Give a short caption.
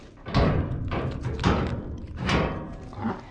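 A dog barking.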